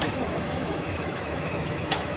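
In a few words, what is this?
lathe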